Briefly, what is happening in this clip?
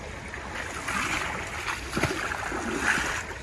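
Water sloshing around legs as someone wades through a shallow, calm river, with a few irregular splashing steps.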